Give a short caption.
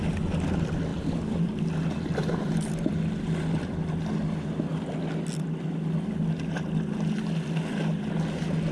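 A boat motor running steadily nearby, a low hum under wind on the microphone and water noise.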